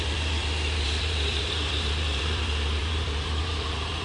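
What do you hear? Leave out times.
Heavy truck engine running under load.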